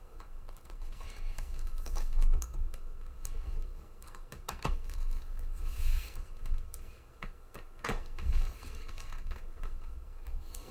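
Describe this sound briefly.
Precision screwdriver driving the screws back into a Dell Latitude E7470's plastic bottom access panel, with scattered irregular clicks and taps as the panel is pressed and clicks into place, over low bumps of the laptop being handled on the table.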